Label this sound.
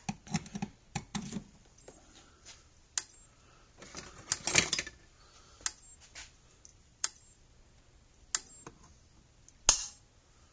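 fence energizer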